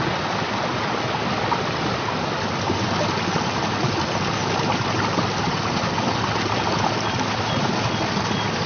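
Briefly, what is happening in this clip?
Swollen river in flood rushing over falls and rapids.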